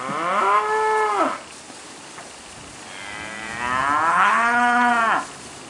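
Angus x Simmental bred heifer mooing twice: a call of about a second and a half, then after a pause a longer call of over two seconds that rises in pitch and then holds steady before stopping sharply.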